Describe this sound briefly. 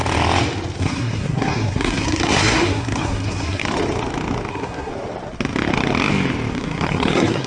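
Quad bike (ATV) engines running and revving on a loose stony dirt track.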